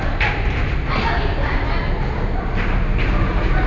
Hsinchu Station - Underpass
walking in the Underpass, Sony PCM D50 + Soundman OKM II